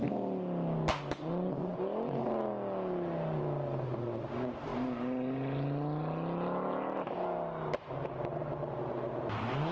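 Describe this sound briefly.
Modified car engines revving hard.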